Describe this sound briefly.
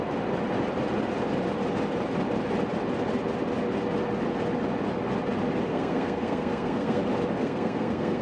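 International UD18 engine running steadily on diesel, driving a circular sawmill with its blade spinning: an even mechanical din with a steady held tone.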